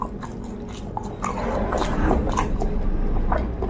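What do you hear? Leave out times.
Close-miked eating: biting meat off a leg bone and chewing it, with many sharp wet mouth clicks and smacks.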